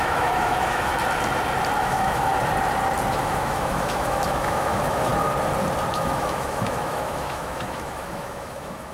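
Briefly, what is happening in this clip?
ICE 3 (class 403) electric high-speed train moving away.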